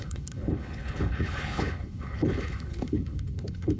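Spinning reel on an ultralight rod whirring for about two seconds while a hooked fish is fought, over a low wind rumble, with a few small knocks.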